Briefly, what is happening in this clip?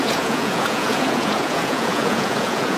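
Shallow rocky stream flowing steadily, with a few faint small splashes and ticks from hands washing things in the water.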